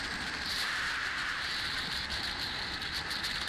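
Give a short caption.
Motorcycle riding at a steady highway speed: engine, tyre and wind noise heard from the rider's camera.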